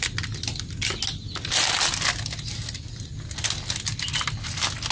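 Clear plastic wrap crinkling and rustling in irregular bursts as it is pulled off a new motorcycle cylinder block by hand, with one louder burst about two seconds in.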